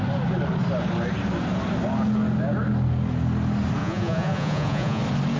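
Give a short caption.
A pack of Hobby Stock race cars' engines running hard around a short oval track. The engine pitch keeps rising and falling as the cars accelerate down the straights and back off into the turns.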